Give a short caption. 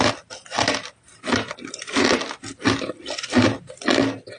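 Biting and chewing crushed white ice packed into a ball.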